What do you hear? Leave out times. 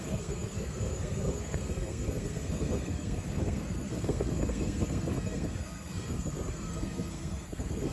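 Airport apron noise: a steady, loud low rumble of jet aircraft engines that swells and dips, with a faint steady whine above it.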